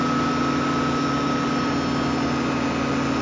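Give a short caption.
Ultralight aircraft's engine and propeller droning steadily in flight, heard from on board, with air rushing past.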